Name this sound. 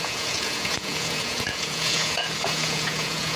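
frying chicken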